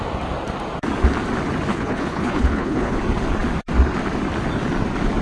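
Steady rushing of flowing river water, with a few low wind thumps on the microphone.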